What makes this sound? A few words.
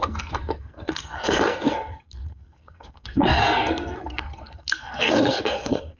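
chewing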